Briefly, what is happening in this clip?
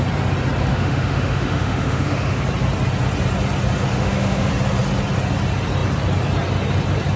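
2018 Ford F-150 Raptor's 3.5-litre twin-turbo V6 idling steadily, heard from over the open engine bay.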